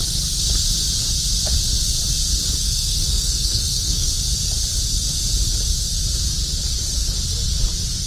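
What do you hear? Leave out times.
A steady insect chorus: an even, high-pitched hiss that keeps up throughout, over a low background rumble, with a few faint footsteps.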